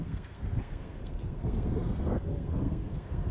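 Wind buffeting the microphone: a low, fluctuating rumble, with a few faint clicks.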